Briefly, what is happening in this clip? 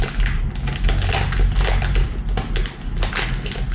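Clear plastic wrapper of a fortune biscuit crinkling and crackling as it is worked open by hand, in a run of irregular short crackles.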